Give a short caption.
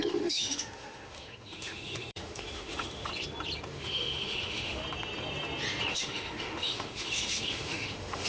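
Caged doves shuffling and flapping their wings in short bursts, with low coos in between.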